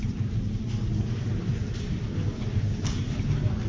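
A handheld whiteboard eraser wiping marker off a whiteboard in soft strokes, over a steady low room rumble, with one sharp click about three seconds in.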